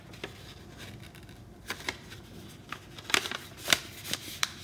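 A folded sheet of coloured paper being handled and bent into a cone, giving irregular crisp crackles and snaps, most of them in the second half.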